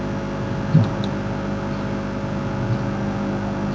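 Steady electrical hum and hiss of the recording's background, with a brief soft thump about a second in.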